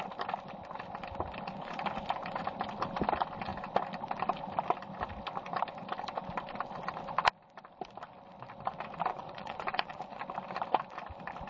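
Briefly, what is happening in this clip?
Underwater sound picked up by a camera.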